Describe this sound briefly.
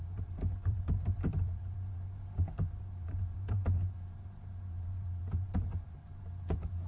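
Computer keyboard typing in irregular bursts of keystrokes, over a steady low hum.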